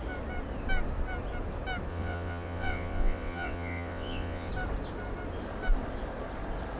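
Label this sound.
goose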